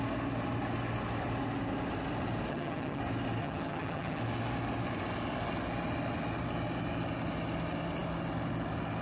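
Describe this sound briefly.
Arbos 125 combine harvester's Perkins six-cylinder diesel running steadily under load while it cuts wheat.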